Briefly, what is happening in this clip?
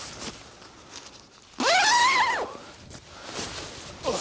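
Rustling, handling noises and footsteps as a small tent is pitched by hand.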